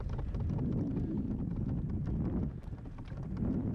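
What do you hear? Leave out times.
Wind buffeting an action-camera microphone on open water, a heavy unsteady rumble.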